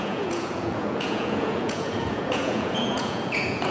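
Table tennis rally: the ball clicks off the players' bats and bounces on the table in quick alternation, a sharp high ping about every half second.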